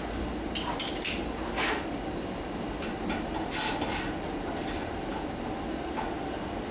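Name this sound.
metal parts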